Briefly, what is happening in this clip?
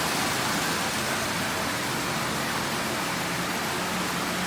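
Several Marx tinplate toy trains running on three-rail tinplate track.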